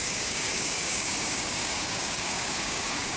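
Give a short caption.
Fast-flowing stream water rushing steadily.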